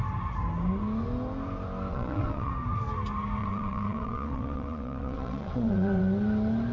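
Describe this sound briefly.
BMW 335i's turbocharged 3.0-litre straight-six revving hard, its revs climbing and dropping again and again, under a continuous tyre squeal as the car slides in a powerslide.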